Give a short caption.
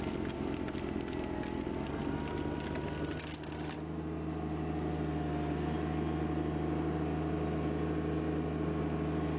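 John Deere 2210 compact tractor's three-cylinder diesel running steadily under load, driving a front-mounted snowblower that is throwing snow.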